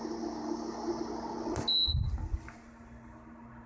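Portable induction cooktop driving a pancake coil: a steady low hum with a faint high hiss, then a sharp click and one short high beep about two seconds in, after which the hum fades out. The cooktop is cycling between an error and running.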